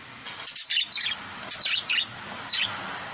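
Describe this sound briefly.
Budgerigars chirping and chattering over a steady high hiss.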